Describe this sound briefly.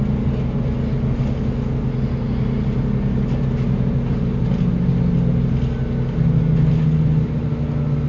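Inside a New Routemaster hybrid diesel-electric London bus: the drivetrain gives a steady low hum.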